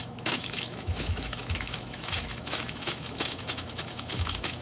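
Frankincense incense packaging crinkling and crackling as it is handled, in short irregular bursts of small crackles and ticks.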